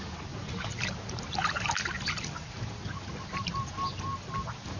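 Water splashing and sloshing as a dog swims with a monkey climbing onto its back, with a sharp click about one and a half seconds in. A quick run of faint short chirps comes in the middle.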